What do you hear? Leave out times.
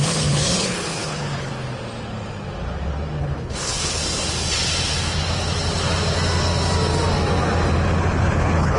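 International Harvester turbocharged diesel hot-farm pulling tractor under full throttle hauling the pulling sled, its engine note sagging slightly as the load builds.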